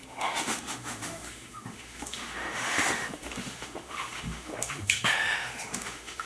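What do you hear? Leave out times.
Close-up wet mouth sounds of a person chewing and slurping spicy noodles, with small irregular smacking clicks.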